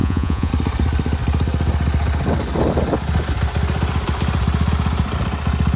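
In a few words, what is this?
motorcycle engine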